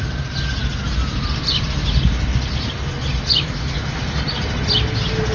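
Small birds chirping, short high calls repeating about once or twice a second, over a steady low rumble.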